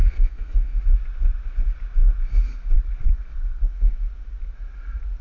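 Irregular low thumps and rustling from a body-worn action camera as its wearer walks over dry leaves, over a steady low rumble; the heaviest thump comes about halfway through.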